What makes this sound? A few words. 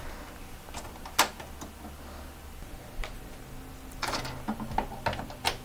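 printer housing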